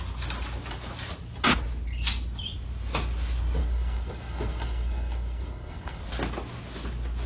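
Hotel room door shutting with one sharp click about a second in, followed by faint knocks and rattles of a rolling suitcase being pulled and handled, over a steady low hum.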